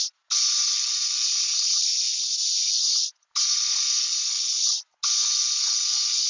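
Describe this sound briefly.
Turning chisel cutting a spinning wooden blank on a wood lathe: a steady high hiss of shavings peeling off.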